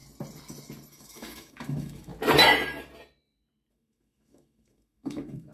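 Kittens playing with toys on a hard floor: scuffling, small knocks and a clinking rattle from a toy ball. The loudest burst comes about two seconds in, and a shorter scuffle follows near the end.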